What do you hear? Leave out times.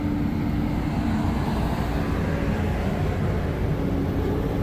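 International T444E 7.3-litre V8 diesel engine of a 1992 International 4600 truck running at idle, a steady low rumble.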